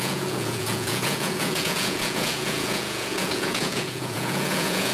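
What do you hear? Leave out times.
5.3-litre aluminium LS V8 with a stage-two cam, running on an engine stand on a freshly set up, untuned Holley Terminator X fuel injection. It idles steadily.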